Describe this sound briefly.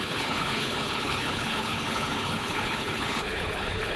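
Steady cabin noise inside a KC-135 Stratotanker: engine and airflow noise.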